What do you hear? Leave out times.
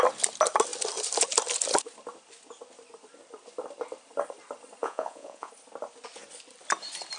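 Hand-held granite grinding stone crushing and grinding ripe jackfruit pieces on a stone slab.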